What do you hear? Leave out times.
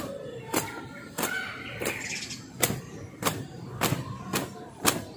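A towel repeatedly slapping against long wet hair as it is towel-dried.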